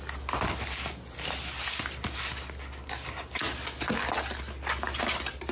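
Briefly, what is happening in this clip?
Packaging rustling and handling clicks as new 12-volt UPS batteries are unpacked, with a few sharp knocks as they are moved about.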